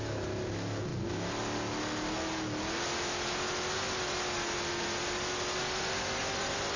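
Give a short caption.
Dirt-track stock car engine heard from inside the cockpit, racing under load.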